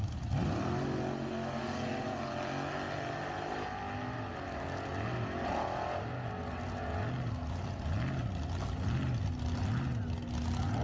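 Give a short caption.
Drag-race car engine running loud.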